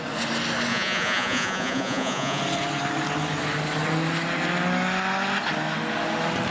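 Race-prepared 2.3-litre Duratec four-cylinder engine of a Ford Focus Silhouette race car under hard acceleration on track. Its revs climb steadily for most of the stretch, then drop near the end and start climbing again.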